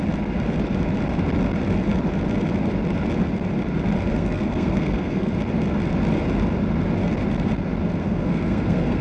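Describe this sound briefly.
Steady jet airliner cabin noise: a continuous low rumble of the engines and airflow heard from inside the passenger cabin.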